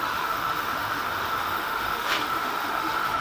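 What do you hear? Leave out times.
Metal lathe running steadily while a hand-held aluminium lap charged with 1-micron diamond compound is worked along a spinning quarter-inch stainless steel piston rod.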